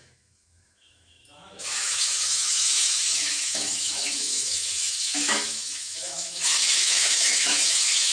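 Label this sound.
pot on stove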